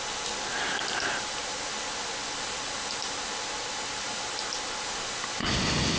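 A few faint computer-mouse clicks, some in quick pairs, over near-silent room tone, as bits of sky are clicked with a selection tool. Near the end comes a short, louder rush of noise.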